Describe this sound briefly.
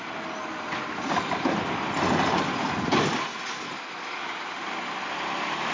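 Heil Python automated side-loader garbage truck working: the lift arm cycles carts and the diesel engine runs, with several sharp bursts mid-way.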